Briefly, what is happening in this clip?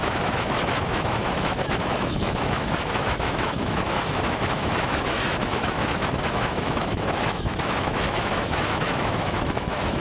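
Wind rushing over the microphone of a camera mounted on a motorcycle riding at road speed, steady and loud, with the bike's engine and road noise mixed in beneath it.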